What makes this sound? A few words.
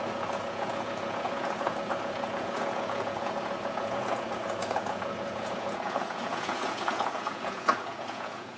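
car engine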